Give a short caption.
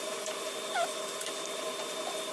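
Small doughnuts of yeast dough frying in a pan of hot oil, a steady sizzle.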